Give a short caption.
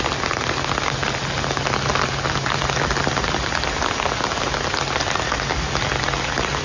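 Steady rain falling on foliage and wet paved paths: an even hiss of rain with many individual drops ticking close by.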